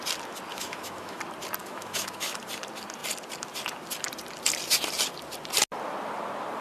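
Cat eating wet food from a plastic tray: faint, quick, irregular wet clicks of chewing and lapping. About five and a half seconds in they break off abruptly, leaving a steady hiss.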